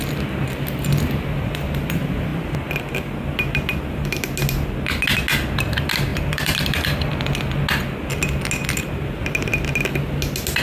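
Long fingernails tapping and clicking on perfume bottles and their caps in quick irregular flurries, busiest in the middle and again near the end, some taps leaving a brief ring.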